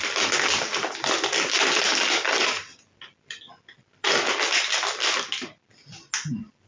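Crunchy pork scratchings crackling and crunching: a dense crackly burst of about three seconds, then a shorter burst just after four seconds in, as a scratching is put in the mouth and bitten.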